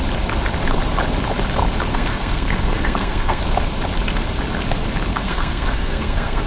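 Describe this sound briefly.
European badgers and red foxes crunching and chewing peanuts: many small scattered crunches and clicks over a steady background hiss.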